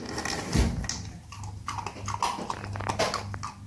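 Husky puppy eating dog food from its bowl: faint, irregular chewing with small clicks and crackles throughout.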